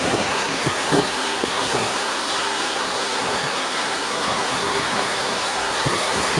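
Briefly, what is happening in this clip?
River water rushing through narrow rock channels and potholes: a steady, even whoosh.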